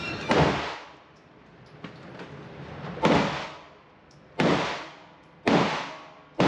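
Gunshots inside an indoor firing range: five sharp shots at uneven intervals, each ringing off in a reverberant echo.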